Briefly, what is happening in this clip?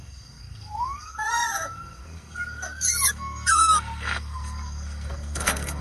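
Baby monkey giving several short, high, squeaky calls that rise and fall.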